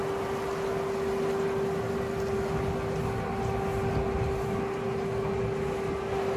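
Steady machinery hum from a passing heavy-lift cargo ship, one held tone over a low rumble. A single short click comes near the end.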